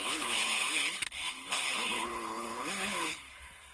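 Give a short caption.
Yamaha YZ85 two-stroke dirt bike engine revving hard close to the microphone, its pitch climbing and dropping again and again as it rides the track.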